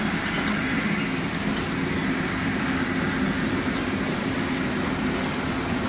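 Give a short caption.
Wen Chyuan FR108L film laminating machine running: a steady mechanical hum with faint clicks from its mechanism.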